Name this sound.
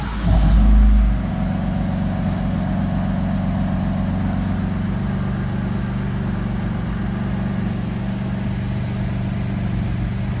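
car engine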